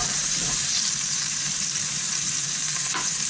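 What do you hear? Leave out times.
Margarine melting and sizzling in a hot stainless steel honeycomb wok while it is stirred with a wooden spatula.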